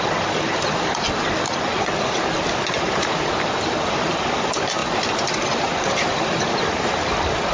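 Metal chopsticks clicking sharply against a metal camping pot several times while food is served, over a steady rushing noise.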